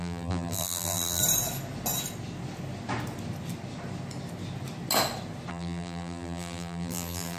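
Glass canning-jar lids and metal jar clips being handled on a metal baking tray: light glass-on-glass clinks, a brief scrape about a second in, and one sharp clink about five seconds in.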